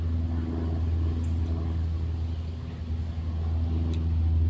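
A steady, low-pitched engine drone holding a constant pitch, with a few faint ticks over it.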